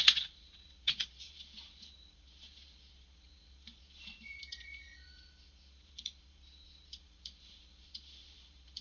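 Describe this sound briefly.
Clicking and tapping of a computer mouse and keyboard during CAD work.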